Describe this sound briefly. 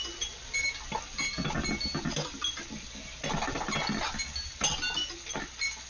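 Stovetop pressure cooker's regulator weight being worked by hand to let the pressure out slowly. Two spells of rapid metallic clinking and crackling come from the lid vent.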